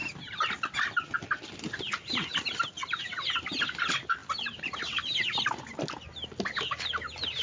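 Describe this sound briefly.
A flock of young Black Australorp chickens, with a few Rhode Island Reds, cheeping and clucking as they feed. Many short high-pitched calls overlap without a break, and a few sharp knocks are heard.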